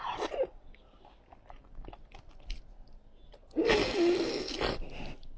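Close-up eating sounds of a woman biting into and chewing a soft blood sausage: small wet mouth clicks, with a louder, longer wet mouth sound about three and a half seconds in that lasts about a second.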